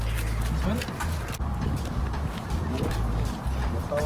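Footsteps on pavement, heard as a few sharp clicks, over a steady low rumble of wind on the phone's microphone, with faint voices.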